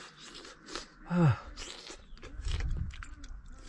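A person chewing a hot mouthful of food taken from chopsticks, with breathing and small mouth clicks. About one and a half seconds in there is a short falling "mm".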